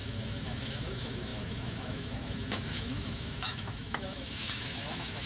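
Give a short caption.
Shrimp and noodles sizzling on a hot hibachi steel griddle, a steady frying hiss. A few sharp metal clicks from the chef's spatula and lid on the griddle sound over it.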